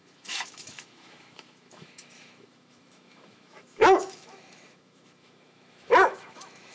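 Dog barking twice, two loud single barks about two seconds apart.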